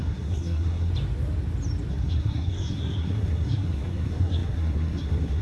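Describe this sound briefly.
Diesel locomotive of an approaching express train giving a steady low rumble as it draws into the station.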